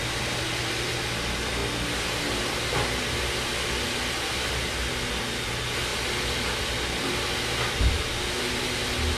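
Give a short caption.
Steady hiss, with a few faint, scattered clicks from a Siberian chipmunk gnawing an almond.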